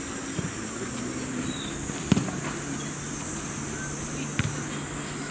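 A soccer ball is kicked sharply three times in play, the loudest kick about two seconds in, over a steady high-pitched insect drone. A low hum comes in about a second in.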